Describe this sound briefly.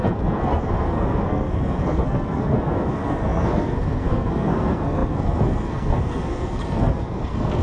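Wind buffeting the microphone of a camera carried on a moving mountain bike, over steady tyre and road rumble from riding on pavement.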